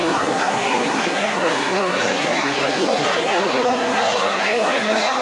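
Crowd chatter: many people talking at once in a packed hall, some voices close to the microphone.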